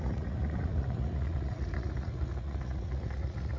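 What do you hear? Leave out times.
Steady low rumble of a vehicle engine running at low speed.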